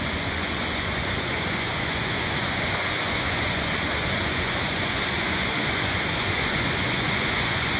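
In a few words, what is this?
creek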